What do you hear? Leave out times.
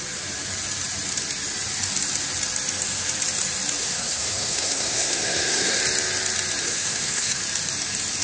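TOMIX N-gauge E231-series model trains running past on track: steady wheel-on-rail rolling noise with rapid fine clicking, and a faint motor whine.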